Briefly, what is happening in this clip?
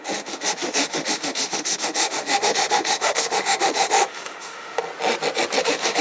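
Steel hand file rasping hardened drips of epoxy off a fibreglass-and-epoxy boat hull, in runs of fast back-and-forth strokes with quieter scraping between runs.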